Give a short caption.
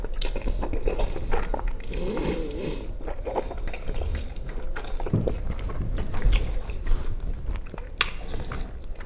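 Close-miked chewing of soft noodles, with a metal fork clicking and scraping against a glass bowl in many irregular sharp ticks.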